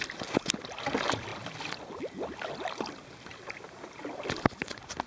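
Water lapping and slapping against a small boat's hull, with irregular knocks and rubbing from the handheld camera.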